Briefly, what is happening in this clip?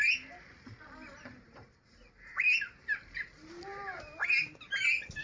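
Indian ringneck parakeet calling: a series of short chirps and whistled notes, several sliding down in pitch.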